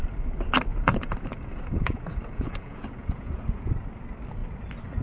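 Wind buffeting the camera microphone while riding along a road, with uneven low rumble and a few knocks.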